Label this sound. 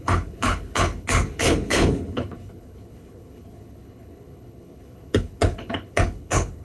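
hammer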